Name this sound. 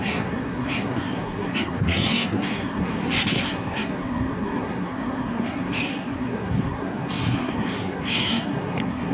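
bird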